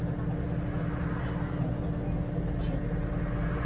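Scania DC9 diesel engine of a Scania L94UB city bus, heard from inside the passenger cabin, running at a steady pitch as the bus drives.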